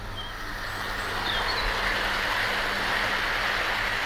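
OO gauge model train, a blue air-smoothed Pacific locomotive hauling maroon coaches, running past close by: a steady whirring rumble of motor and wheels on the rails that grows louder about half a second in. A few short bird chirps sound in the first two seconds.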